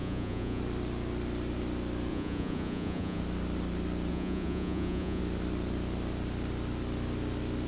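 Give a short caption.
Steady machinery hum of the space shuttle crew cabin, its fans and equipment running, with several low steady tones under an even hiss.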